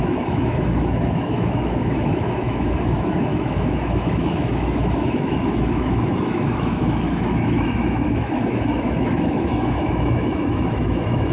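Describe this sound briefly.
Long Island Rail Road electric commuter train alongside the platform: a steady, loud rail rumble with thin high tones running over it.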